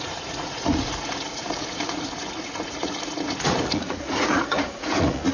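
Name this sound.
pouring water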